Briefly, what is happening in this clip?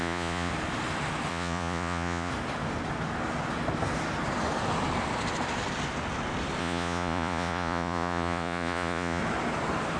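Steady rumble of road traffic.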